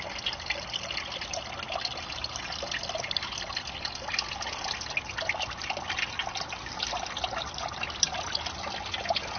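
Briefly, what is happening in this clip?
Tiered cascade fountain trickling steadily, small streams of water falling from its spouts into the basins and the pebble-filled pool below.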